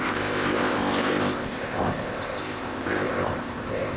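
Street traffic with a motorcycle engine running, and two light knocks about two seconds and three and a half seconds in.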